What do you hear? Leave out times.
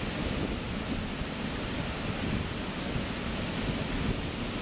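Big ocean surf breaking continuously at high tide, an even, unbroken wash of noise, with wind buffeting the microphone in the low end.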